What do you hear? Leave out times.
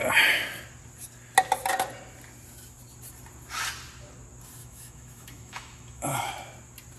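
Light metallic clinks and taps as the aluminum DCT filter cap of a Corvette C8 Z06's dual-clutch transmission is worked at by hand, with a few strained breaths of effort, over a low steady hum.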